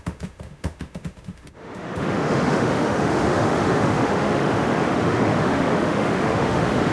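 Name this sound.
typing, ocean waves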